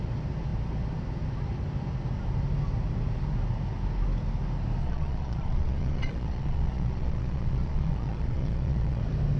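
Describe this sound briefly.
A four-wheel-drive vehicle's engine and tyres rumble steadily, heard from inside the cab while driving on a snowy road.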